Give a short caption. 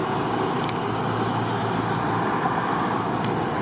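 Steady multi-lane highway traffic: cars and trucks passing at speed, their tyre and engine noise blending into one constant wash, with the low hum of heavier vehicles coming and going.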